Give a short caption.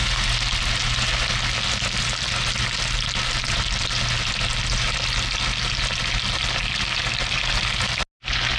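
Mahi-mahi fillets sizzling in melted butter and vegetable oil in a frying pan, a steady crackling fry.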